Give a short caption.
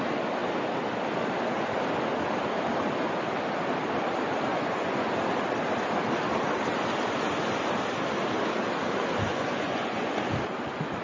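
A river in flood: fast, muddy water rushing steadily.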